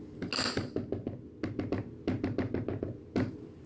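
Ink pad dabbed repeatedly onto a rubber stamp: a louder knock about half a second in, then a run of light quick taps, about five a second.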